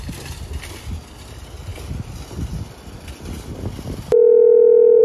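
Low rumble of a car's cabin for about four seconds, then a phone call's ringback tone: one loud steady tone held for about two seconds as the outgoing call rings.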